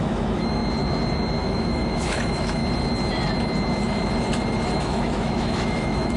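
X10 electric commuter train running, a steady low rumble with a few clicks, overlaid by a steady high whine from about half a second in until near the end. A short, loud hissing burst comes right at the end.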